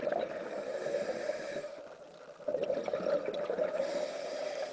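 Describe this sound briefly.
Scuba diver breathing through a regulator, heard underwater.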